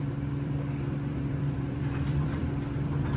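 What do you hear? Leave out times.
Elevator car doors sliding shut over a steady low hum.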